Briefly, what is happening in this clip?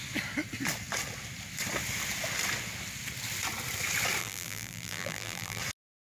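Fish splashing at a pond's surface as they leap inside an encircling net.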